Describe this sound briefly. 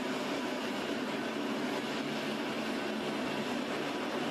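Military transport aircraft engines running on the ramp: a loud, steady roar that holds unchanged throughout.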